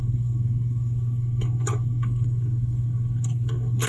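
Steady low hum with a few faint, spaced clicks as small metal story pieces are moved and set down on a wooden board.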